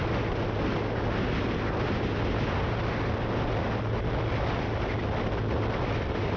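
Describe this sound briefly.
Small mini-bike engine running at a steady pace under way, its note wavering slightly.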